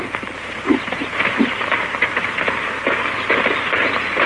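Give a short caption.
Horse hoofbeats as a rider rides at speed over rough, rocky ground: a fast, irregular clatter of hooves.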